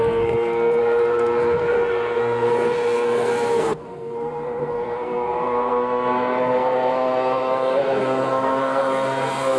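Road-racing sidecar outfits at full throttle: a high, steady engine note breaks off abruptly about three and a half seconds in and a second one takes over. The second note drops sharply in pitch near the end as the outfit passes at speed.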